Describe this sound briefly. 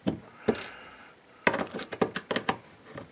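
Scattered clicks and taps with soft rubbing in between: handling noise from hands working at the roof-mounted antenna base, threading the antenna mast back on.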